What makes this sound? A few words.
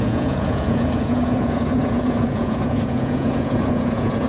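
car engine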